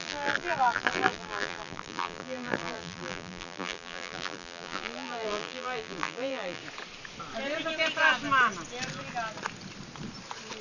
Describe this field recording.
walk through the village with binaural microphones, from time to time manipulating objects. recorded together with Ginte Zulyte. Elke wearing in ear microphones, Ginte listening through headphones.